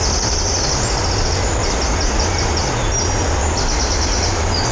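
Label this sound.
insects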